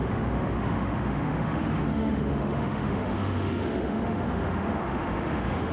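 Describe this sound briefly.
Highway traffic: diesel buses and trucks driving past, with continuous engine noise and tyre noise on the road.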